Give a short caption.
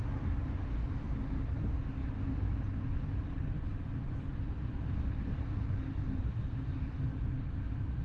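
Steady rolling noise of an SBB Interregio passenger train on the move, heard inside the carriage, with a steady low hum underneath.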